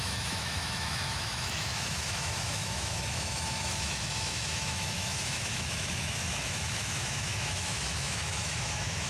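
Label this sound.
jet engine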